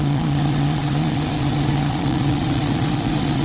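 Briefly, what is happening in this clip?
Aerobatic monoplane's piston engine and propeller running at a steady drone, heard from inside the cockpit with rushing airflow over the canopy.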